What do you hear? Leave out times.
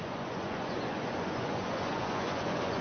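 Ocean surf.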